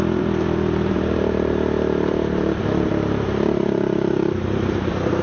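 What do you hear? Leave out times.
Motorcycle engines running hard at speed, their pitch stepping up and down several times as the throttle comes on and off.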